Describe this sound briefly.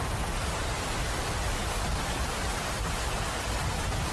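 Steady heavy rain, an even hiss of falling water over a deep low rumble.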